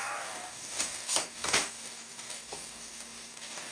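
Clear plastic wrapping being pulled off a large cabinet incubator, crackling in a few sharp, loud rustles about a second in. It opens with a short pitched sound lasting about half a second.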